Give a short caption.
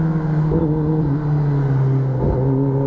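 Kawasaki ZX-10R inline-four engine heard from the rider's seat.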